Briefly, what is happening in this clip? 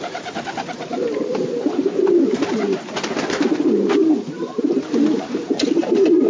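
A flock of Macedonian Dunek domestic pigeons cooing, many calls overlapping without a break, with a few short sharp knocks in between.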